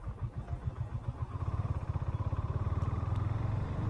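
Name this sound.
motorcycle engine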